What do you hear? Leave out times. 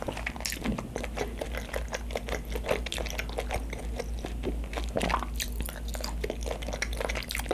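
Close-miked chewing of spicy tteokbokki rice cakes.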